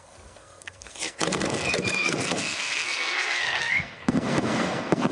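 Kamuro firework cake going off: a loud launch about a second in, then a dense hissing crackle as several comet-tailed shells rise, with a whistle sliding down in pitch, and a sharp crack a little after four seconds.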